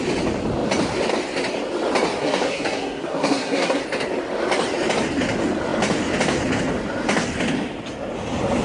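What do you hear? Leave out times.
Amtrak Auto Train's autorack cars rolling past close by: a steady rumble of steel wheels on rail, peppered with frequent clicks from the wheels over the track.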